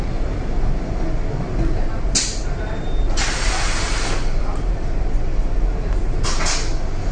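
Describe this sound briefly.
BVG A3L71 U-Bahn train running with a steady low rumble.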